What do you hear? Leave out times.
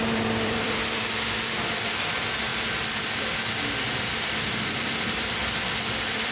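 3D water jet cutting machine running: a loud, steady hiss from the high-pressure water jet with a low hum underneath.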